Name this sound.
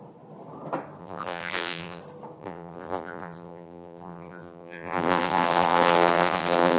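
running water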